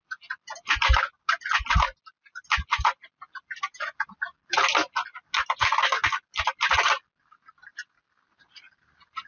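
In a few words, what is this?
keyboard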